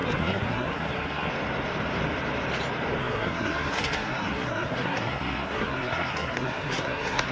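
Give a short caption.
Steady rumble of a moving passenger vehicle heard from inside its cabin, with a few faint clicks and rattles.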